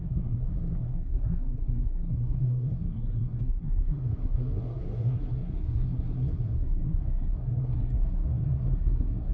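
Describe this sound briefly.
Car driving along city streets: a steady low rumble of engine and road noise.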